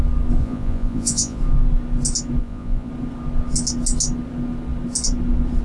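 Short, sharp clicks from a computer mouse and keyboard during a web search. They come about once a second, with a quick run of three near the middle, over a faint steady hum.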